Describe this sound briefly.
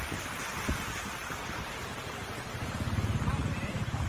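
A truck engine runs steadily under a few voices.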